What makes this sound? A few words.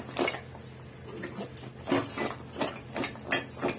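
cooking utensils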